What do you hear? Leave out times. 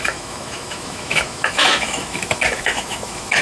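A North Bay Forge straight carving knife slicing shavings off the outer edge of a wooden bowl: a run of short, sharp cuts.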